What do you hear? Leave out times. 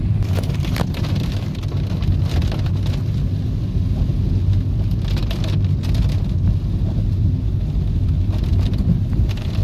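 Car driving through heavy rain, heard from inside the cabin: a steady low engine and tyre rumble on the wet road, with rain hitting the windscreen and body.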